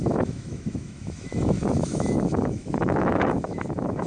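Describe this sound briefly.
Wind buffeting the microphone.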